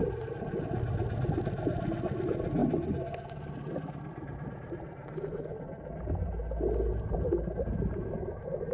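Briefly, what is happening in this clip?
Outboard motor and its spinning propeller heard underwater: a steady mechanical hum with several held high tones over a low rumble.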